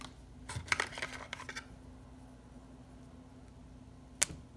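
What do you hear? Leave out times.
Small plastic makeup packaging being handled.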